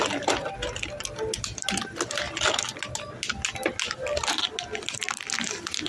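A rapid, irregular run of small clicks and taps, with faint voices in the background.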